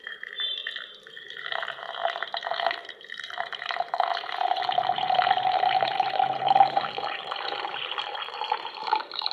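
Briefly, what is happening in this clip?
Hot water poured from a thermos flask into a glass mug, splashing steadily and rising slightly in pitch as the glass fills.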